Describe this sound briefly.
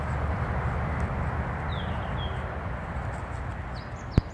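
Outdoor woodland ambience: a steady rushing noise that slowly fades.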